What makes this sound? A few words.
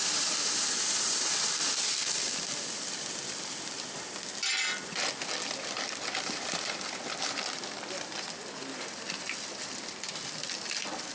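griddle frying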